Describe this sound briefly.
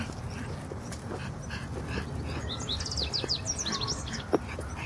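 A pug moving along in a dog wheelchair.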